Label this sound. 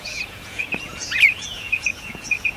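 quail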